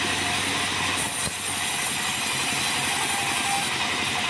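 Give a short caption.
Sawmill bandsaw running steadily, its blade cutting lengthwise through an acacia log as it is fed across the table.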